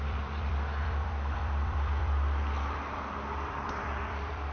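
Steady low background hum, as from a fan or ventilation running, with a light click about four seconds in and another at the very end.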